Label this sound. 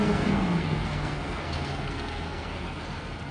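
garbage truck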